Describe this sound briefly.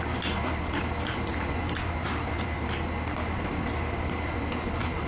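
Soft scattered clicks and smacks of someone eating chicken with their fingers: chewing and picking meat off the bones and rice.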